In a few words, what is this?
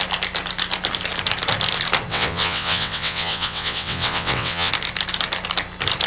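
tap shoes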